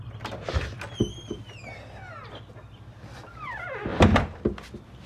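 Front door unlatched with two knocks, swinging open on a long creaking hinge, then another descending creak and a heavy thump as it is pulled shut about four and a half seconds in.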